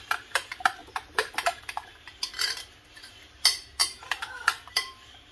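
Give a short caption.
Metal spoon stirring yogurt in a bowl, clinking quickly and repeatedly against the bowl's sides.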